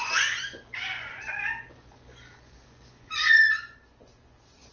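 Toddler squealing in three high-pitched bursts; the last, a little past three seconds in, is the loudest.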